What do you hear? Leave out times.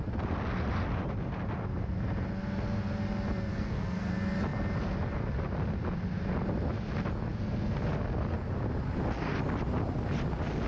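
Snowmobile engine running steadily at trail speed, with wind buffeting the microphone.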